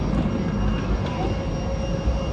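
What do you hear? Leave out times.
Tram and city street ambience.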